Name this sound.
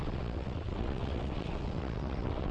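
wind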